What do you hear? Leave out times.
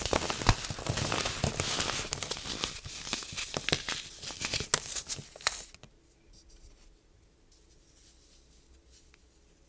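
A compressed baking soda cup being crushed and crumbled between the fingers: a dense run of gritty crunches and crackles.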